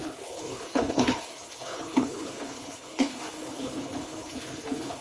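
Wooden spatula stirring masala-coated chicken pieces in a frying pan, with a handful of irregular knocks against the pan over a steady sizzle of frying.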